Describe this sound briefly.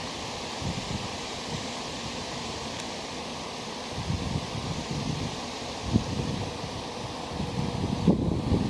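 A honeybee swarm flying overhead.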